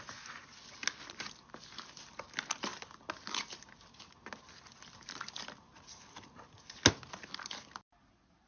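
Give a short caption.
Hands kneading and squishing thick slime, making dense crackling and crinkling with sharp clicks.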